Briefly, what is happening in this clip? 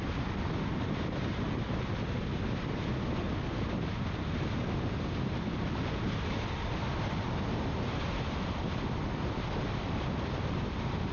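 Steady rush of wind over an exterior hood-mounted GoPro, mixed with tyre and road noise from a car cruising at freeway speed.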